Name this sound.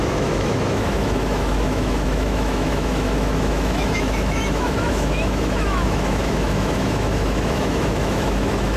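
vehicle engine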